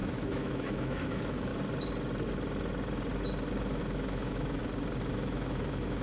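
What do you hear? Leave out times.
Steady machine hum from an ISA T3000 primary injection test set running with its high-voltage output switched on, as the output is raised.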